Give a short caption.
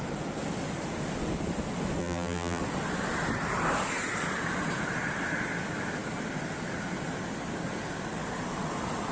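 Freight train of double-deck car-carrier wagons rolling past on a viaduct, a steady noisy rumble mixed with wind on the microphone.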